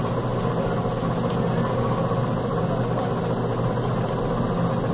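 Steady low background hum with even noise, and a few faint clicks in the first second or two.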